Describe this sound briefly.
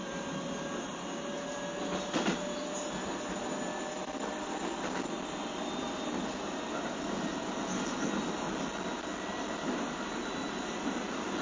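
Interior running sound of a Keio 7000 series motor car with field-chopper control.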